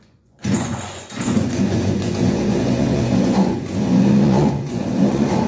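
Chinese 52cc two-stroke chainsaw engine starting up about half a second in, then running at an unsteady idle. Its high-speed carburettor screw is still closed with the low-speed screw open a turn and a half, the setting in which it idles but dies when the throttle is opened.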